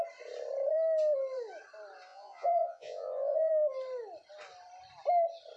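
A male white dove cooing. Each call is a short note followed by a long coo that drops in pitch at its end, repeated about three times.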